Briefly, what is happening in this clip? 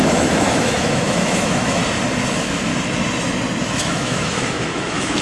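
Freight train of open coal wagons rolling past, its wheels rumbling and clacking over the rail joints.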